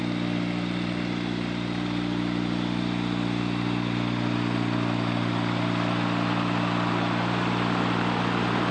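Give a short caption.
Viking 130 hp aircraft engine running with its propeller turning in a ground run, a steady engine drone with propeller noise.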